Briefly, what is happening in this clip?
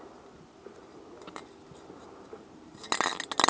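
Tremclad aerosol spray paint can being shaken, its mixing ball rattling and clinking rapidly inside with a metallic ring.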